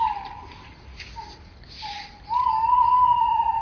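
Tawny owl hooting: a long hoot, a pause broken by a couple of short notes, then a long, slightly quavering hoot.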